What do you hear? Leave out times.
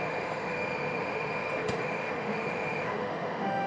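A steady hiss with several faint steady tones that shift pitch a few times, like a small machine running.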